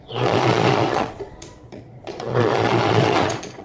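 Domestic electric sewing machine stitching through layered fabric in two short runs of about a second each, with a pause of about a second between them.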